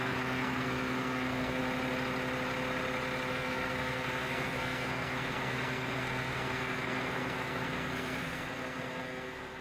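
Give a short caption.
Flatbed tow truck's engine idling steadily.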